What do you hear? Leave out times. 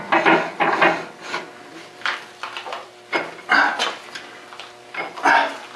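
Irregular metal clinks and clanks from a metal lathe's chuck and tooling being handled as a brass piece is chucked and the quick-change tool post is worked.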